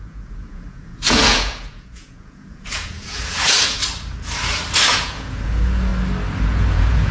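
A shot from a slingshot rifle striking a T-shirt-wrapped ballistic gel target: one sharp, loud crack about a second in. Several softer clicks and knocks follow.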